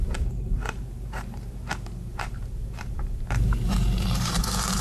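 Metal spoon crunching and scraping into icy, granular strawberry-lemon sorbet packed in a lemon shell. It starts as a string of separate sharp crackles about twice a second, then from a little past halfway turns into a denser, continuous crunching scrape.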